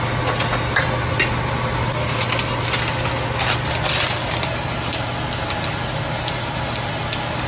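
A plastic packet being opened and handled, crinkling and clicking in scattered bursts, busiest in the middle, over a steady low hum.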